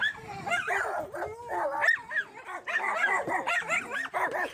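A dog giving many short cries in quick succession, each rising and falling in pitch.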